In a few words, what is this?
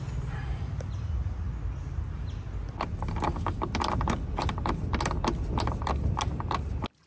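ratchet wrench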